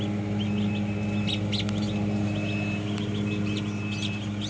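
Newly hatched ducklings peeping in many short high chirps over a steady low machine hum from the incubator.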